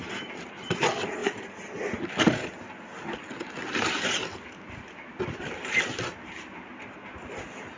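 Honeycomb kraft-paper packing wrap being pulled aside and crumpled by hand inside a cardboard box: irregular rustling and crinkling in several louder bursts.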